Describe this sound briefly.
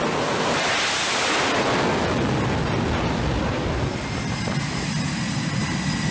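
Fighter jet engines at full thrust during an aircraft-carrier catapult launch.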